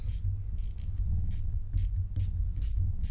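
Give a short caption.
Light clicks and taps of a small socket wrench working the stator bolts on a Mercury Thunderbolt 500 outboard.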